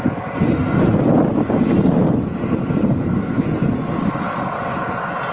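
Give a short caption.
Deutz-Fahr 6155 tractor working a power harrow: the diesel engine runs steadily under load, its level wavering gently.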